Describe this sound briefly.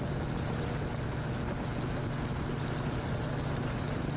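Titanium Gyro gyroplane's engine and rotor droning steadily in cruise flight, heard from on board in the passenger seat.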